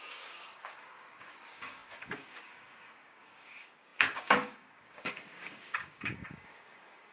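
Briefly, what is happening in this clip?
Kitchen drawers and cupboard doors being opened and shut by hand, with the contents clattering.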